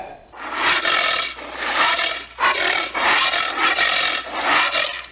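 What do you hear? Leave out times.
Giant anteater calling: a short call that rises and falls in pitch.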